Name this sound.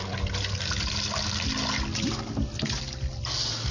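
running water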